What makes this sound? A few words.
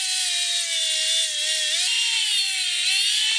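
bench grinder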